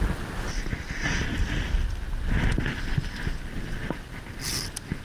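Wind buffeting the microphone as a low rumble, with scattered rustles, a couple of small clicks and a short high hiss near the end.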